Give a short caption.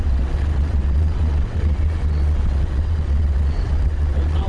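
Loud, steady low rumble of wind on the microphone over a flowing river.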